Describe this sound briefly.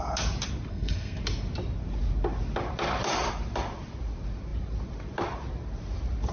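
Hex key working the saddle clamp bolt under an e-bike seat.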